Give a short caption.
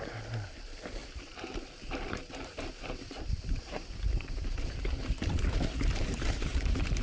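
Mountain bike riding fast down a rough dirt trail: tyres rolling over dirt and rocks, with many short clatters and knocks from the bike and low wind rumble on the microphone.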